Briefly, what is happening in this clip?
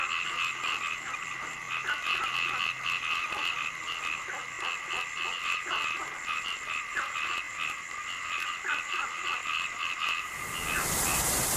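Frog chorus at night: many rapid, overlapping croaks over a steady high trill.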